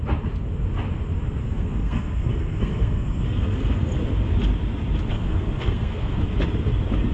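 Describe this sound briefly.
Passenger train running: a steady rumble of the coaches with the wheels clacking over rail joints at irregular intervals.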